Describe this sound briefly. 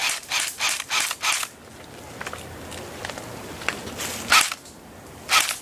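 Airsoft guns firing.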